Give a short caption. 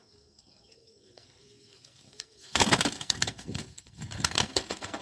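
Domestic pigeon taking off and flapping its wings.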